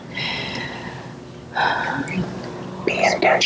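Hushed, whispered speech with breathy breaths, sparse at first and becoming a quick run of whispered syllables about three seconds in.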